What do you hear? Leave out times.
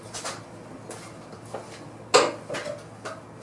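Sharp metallic clanks and knocks with a short ring as a sand-casting mould is knocked out into a galvanised steel wheelbarrow.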